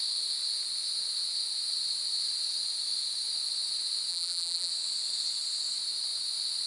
魚池鄉五城村, Taiwan - At the edge of the woods
early morning, Cicadas sound, At the edge of the woods
Zoom H2n Spatial audio
Yuchi Township, 華龍巷43號, 14 July 2016